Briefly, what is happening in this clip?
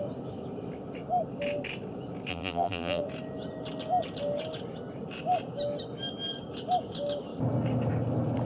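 Birds calling.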